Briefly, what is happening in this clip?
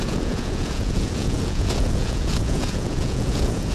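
Gale-force wind of about 40 knots buffeting the microphone in a loud, steady low rumble, over the noise of storm waves breaking on the lake shore.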